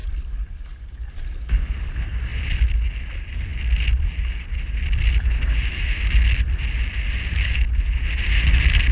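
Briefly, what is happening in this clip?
Wind buffeting the microphone with a low rumble, over a steady hiss of water rushing and splashing along a V1 outrigger canoe being paddled into the wind.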